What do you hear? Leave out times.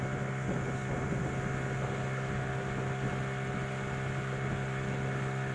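Small riverboat's motor running steadily underway, at one unchanging pitch.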